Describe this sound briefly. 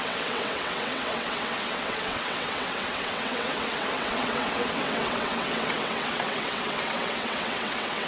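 Steady, even hiss of outdoor background noise, with a few faint clicks or taps.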